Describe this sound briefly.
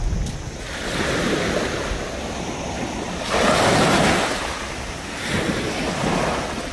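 Small waves breaking and washing up a sandy beach in repeated surges of rushing water.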